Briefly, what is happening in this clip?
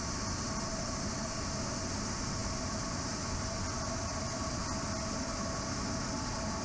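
Onboard camera sound of a Sonex SubSonex mini jet in flight: the steady whine of its small Czech-built turbojet over rushing wind noise.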